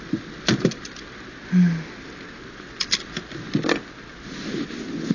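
A dresser drawer being opened and clothes handled: a few scattered knocks and rustles over a steady rain ambience.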